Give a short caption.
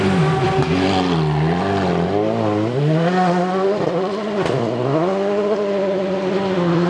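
Rally car engines at full throttle, the engine note climbing and dropping back again and again as the car accelerates and changes gear.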